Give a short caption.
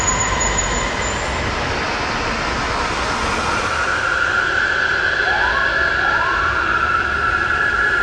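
Steady outdoor rumble with a distant siren.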